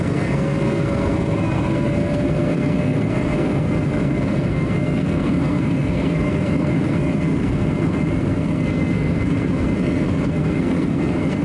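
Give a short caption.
Boeing 737's CFM56 jet engines heard from inside the passenger cabin as the plane rolls along the ground.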